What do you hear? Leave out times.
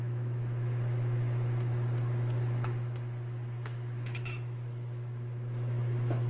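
A spatula clicking and tapping against a stainless steel pan while chicken in sauce is stirred, a few scattered sharp clicks, over a steady low hum.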